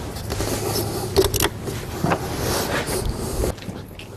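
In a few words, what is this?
oil cap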